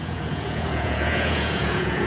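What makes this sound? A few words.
car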